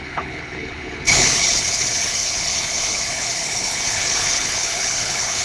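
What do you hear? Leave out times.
Table circular saw cutting pallet boards.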